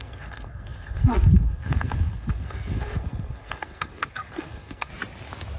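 A baby monkey's short, high squeaks among rustling in the grass, with a louder voice-like call about a second in.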